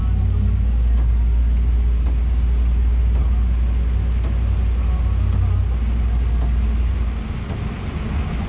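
Cab interior of a Scania R420 truck at motorway speed in rain: the six-cylinder diesel engine's steady low drone under an even hiss of tyres on the wet road and rain. About 7.5 seconds in, the low drone drops away.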